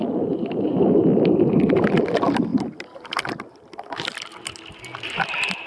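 Muffled rushing, gurgling water noise from an action camera held underwater for about three seconds. It then drops away to quieter water sounds with small clicks and splashes as the camera sits at the surface.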